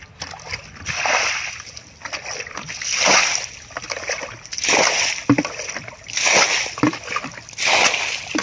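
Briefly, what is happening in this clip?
Metal bucket scooping muddy water from a shallow pool and tipping it out.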